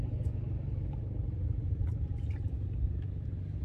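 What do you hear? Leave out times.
A steady low rumble, with a few faint light clicks.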